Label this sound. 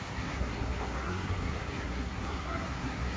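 background noise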